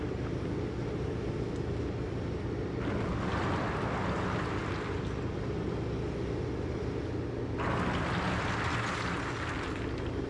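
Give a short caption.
Takeuchi TB2150 excavator running steadily at working speed.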